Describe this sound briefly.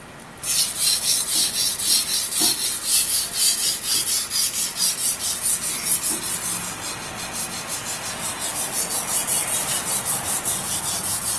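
Steel kitchen knife blade scraping back and forth on a wet Okudo suita natural Japanese whetstone during hand sharpening.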